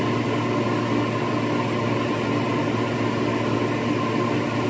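Steady background room noise: a low hum under an even hiss, with no distinct sounds.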